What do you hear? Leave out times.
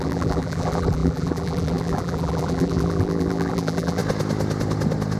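Bell 214B helicopter flying in on its landing approach and settling into a hover: the two-blade main rotor beats fast and evenly over the running turbine engine.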